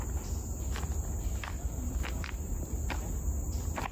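Steady high-pitched drone of forest insects, with footsteps on a path of dry leaves at a slow walking pace, one step every second or less.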